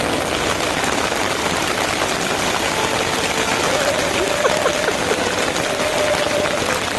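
Steady rain falling, an even hiss, with a faint held tone underneath.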